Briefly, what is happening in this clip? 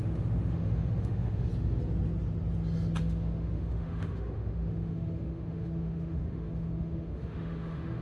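City street traffic.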